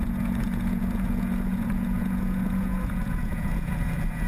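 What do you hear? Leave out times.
Side-by-side UTV engine running loud and steady while driving along a gravel trail, its pitch rising and falling a little with the throttle.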